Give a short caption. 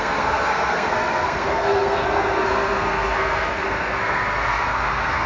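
Steady road traffic noise from passing vehicles, an even wash of sound with no breaks.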